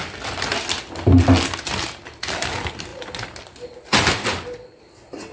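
Potato strips pouring from a plastic bag into a plastic air fryer basket: a run of light clatters and bag crinkling, with a heavier thump about a second in and a loud rustle about three and a half seconds in.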